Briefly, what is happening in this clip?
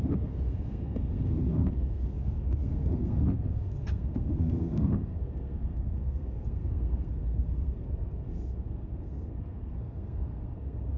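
Steady low rumble of road noise inside a moving car's cabin, with the tyres running on wet pavement.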